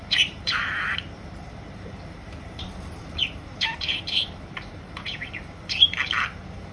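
Female budgerigar chattering in a string of short chirps and warbles, including a mimicked word that the owner captions as 'sausage'.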